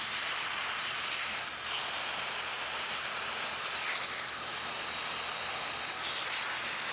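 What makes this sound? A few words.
hose spray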